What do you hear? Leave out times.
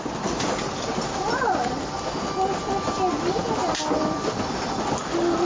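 Hard plastic clicks and handling of a GoPro camera being worked out of its clear waterproof housing.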